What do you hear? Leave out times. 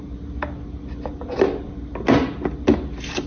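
Several sharp clicks and knocks of a drip coffee maker and its things being handled.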